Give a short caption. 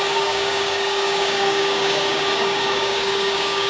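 Hydraulic pump of a radio-controlled model Liebherr R 956 excavator whining steadily at one pitch while the excavator digs.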